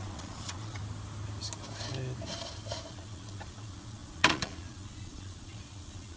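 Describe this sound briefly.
Plastic oil funnel lifted out of the engine's oil filler neck.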